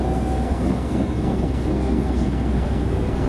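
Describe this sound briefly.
Interior of a city bus on the move: a steady low engine drone with a whine that slowly rises and falls in pitch as the bus speeds up and slows.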